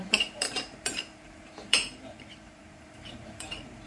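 Metal spoon clinking and scraping on a ceramic plate while eating rice. A quick run of clinks in the first second, a sharp one about two seconds in, and a few fainter taps near the end.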